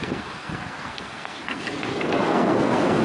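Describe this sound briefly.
Wind buffeting the microphone of an onboard camera on a swinging, tumbling reverse-bungee ride capsule.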